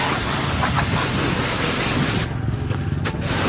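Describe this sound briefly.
Pressure washer jet spraying water onto a motorcycle.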